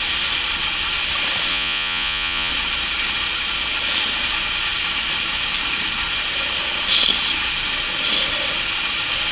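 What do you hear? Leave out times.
Steady faint hiss of recording noise.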